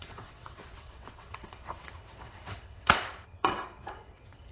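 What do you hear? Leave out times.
Sharp knocks of a metal can being handled and set down on a wooden tabletop.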